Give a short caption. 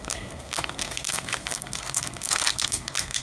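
Foil booster-pack wrapper crinkling in the hands as it is worked open to get the trading cards out: a quick, irregular run of crackles.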